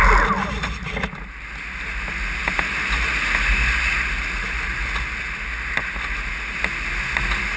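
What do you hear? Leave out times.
Radio-controlled model plane's motor and propeller, heard from on board.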